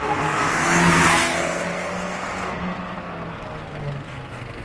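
Fiat Abarth car driving past close by: its engine note and tyre rush swell to a peak about a second in, then ease off while the engine hum carries on.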